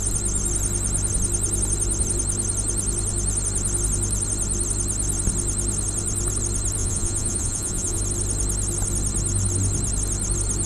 Poznan, Mateckiego street, kitchen - space egg
boiling another egg. this time it's an egg from space i guess. fridge making its point in the backgroud.
Poznań, Poland, 22 December 2012